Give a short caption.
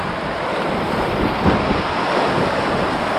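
Rushing whitewater of a river rapid heard from a kayak, mixed with gusty wind buffeting the microphone.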